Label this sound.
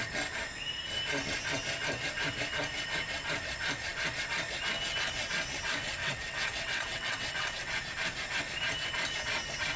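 wood scraping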